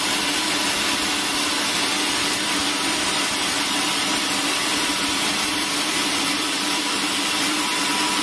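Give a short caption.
Large vertical band saw ripping lengthwise through a thick timber slab. It is a loud, unbroken hiss over a constant hum of the running machine.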